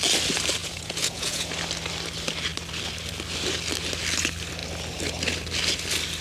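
Rustling, crinkling and irregular crackles of weeds being pulled from a garden bed, over a steady low hum.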